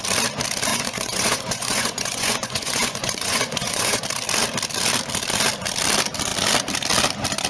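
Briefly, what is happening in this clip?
Supercharged V8 boat engine running through open zoomie headers: a loud, choppy run of rapid exhaust pulses that holds steady throughout.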